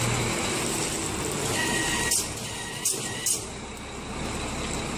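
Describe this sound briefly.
Heavy-haulage truck passing slowly.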